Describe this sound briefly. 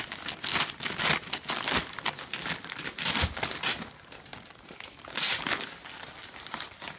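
Gift wrapping paper crinkling and tearing in irregular bursts as a baby pulls at a wrapped present.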